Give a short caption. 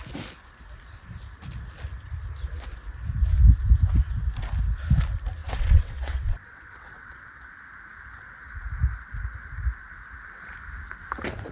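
Outdoor ambience over several cut-together shots.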